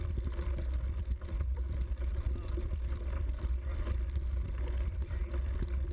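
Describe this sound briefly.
Off-road motorbike engine running at a steady speed along a rough track, with heavy wind rumble on the microphone.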